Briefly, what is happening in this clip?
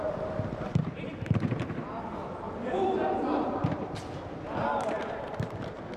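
Football players' voices calling out across a large indoor hall, with a few dull thuds of the ball being kicked on artificial turf.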